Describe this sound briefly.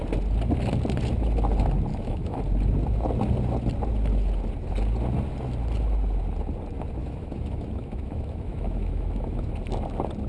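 Off-road vehicle driving slowly over a rough gravel track: a steady engine and tyre rumble with scattered knocks and rattles as it rides over bumps.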